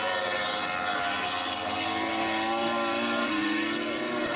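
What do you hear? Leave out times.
MotoGP racing motorcycles passing at speed, their four-stroke engines at high revs, several engine notes sliding down and back up in pitch as the bikes go by.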